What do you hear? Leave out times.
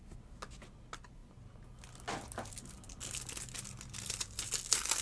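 Crinkling and tearing of trading-card pack packaging being worked open.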